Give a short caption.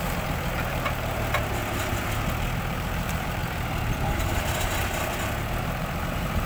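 Engine of a tracked winch rig running steadily at idle.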